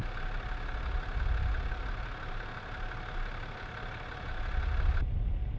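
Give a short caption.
Low, steady rumble of an idling vehicle engine.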